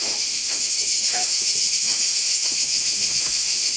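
Loud, steady chorus of cicadas, a dense high-pitched buzz that never lets up.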